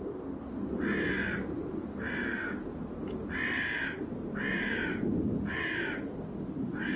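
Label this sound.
bird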